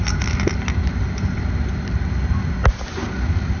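Handling noise: a low steady rumble with a few faint ticks, then one sharp click a little before the three-second mark.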